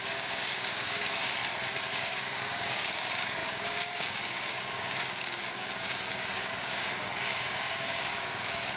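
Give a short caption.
Handheld engine brush cutter running steadily as it cuts grass and weeds, its pitch wavering slightly under load over a dense hiss.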